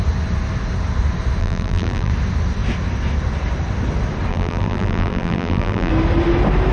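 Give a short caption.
Hamburg Hochbahn DT2 U-Bahn train pulling out of a station: a steady low rumble with a couple of knocks early on.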